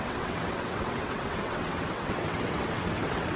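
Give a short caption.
Rain pouring steadily.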